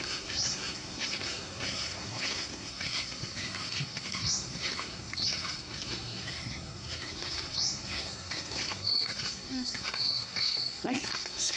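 Footsteps and sandal scuffs on a dirt trail, irregular and close, with a few short high chirps from birds scattered through. Near the end a sudden sharp scuffle and a woman's cry of "Ay!".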